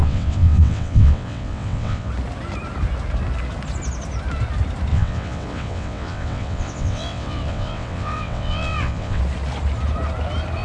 Soundscapes > Nature
Soundwalk Park
Walking past a park with children playing, birds chirping and sprinkler watering the grass. Recorded with Iphone 13 mini using Apples "Voice Memos".
nature, summer